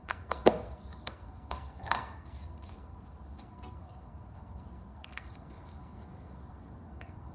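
A few sharp clicks and knocks of small craft supplies, an ink pad and a plastic glue bottle and cap, being picked up and set down on a desk mat, loudest about half a second in, then a few faint ticks, over a faint low hum.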